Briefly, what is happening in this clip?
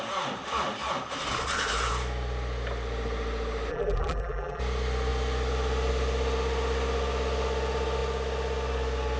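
After a few short clatters.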